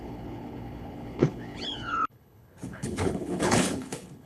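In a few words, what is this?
cat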